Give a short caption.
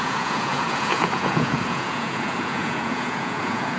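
Steady road noise of a car being driven, a low tyre and engine rumble.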